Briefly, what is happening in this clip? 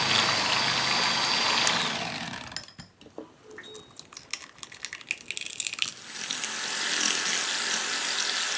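Electric hand mixer beating eggs into a creamed butter-and-sugar batter in a glass bowl.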